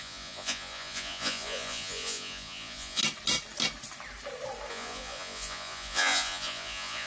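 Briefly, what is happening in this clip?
Steel kitchen utensils clinking: a ladle against a steel kadhai and steel bowls and plates being handled. There are scattered sharp clinks.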